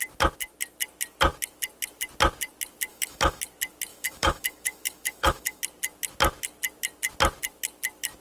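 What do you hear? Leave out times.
Clock ticking steadily.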